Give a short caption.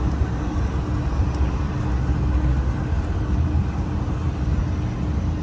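Steady low mechanical rumble with a constant hum running through it.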